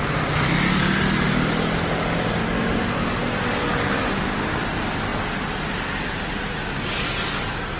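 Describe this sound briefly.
City road traffic passing: a steady rumble of cars.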